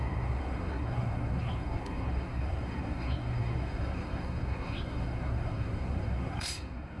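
Ceremonial M14 rifle being handled during a tomb guard's rifle inspection: one sharp snap about two-thirds of the way through, then a lighter click under a second later. A faint short rising bird chirp repeats about every second and a half over a steady low rumble.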